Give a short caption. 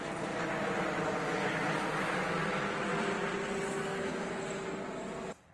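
Aircraft passing low overhead.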